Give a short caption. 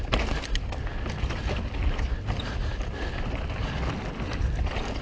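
Mountain bike riding down a dirt flow trail: wind rumbling heavily on the camera microphone over tyre noise, with a dense run of clicks and rattles from the bike.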